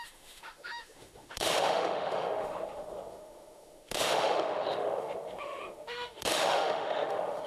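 Three shots from a Jericho 941 pistol, about two and a half seconds apart, each echoing and fading slowly. Chickens cluck between the shots.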